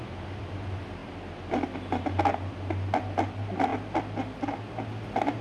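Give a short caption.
Steady low hum and room noise.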